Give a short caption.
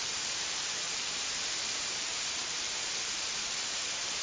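Loud, even static hiss like white noise, heavier in the treble, from a corrupted recording.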